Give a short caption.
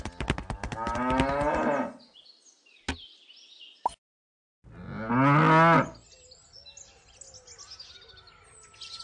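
Cow mooing.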